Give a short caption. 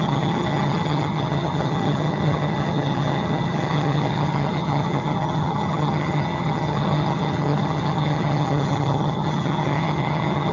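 High-velocity diesel burner firing into a small foundry: a loud, steady roar with a constant high whistle running through it.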